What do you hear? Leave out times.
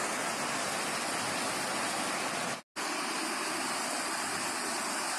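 Heavy rain pouring steadily.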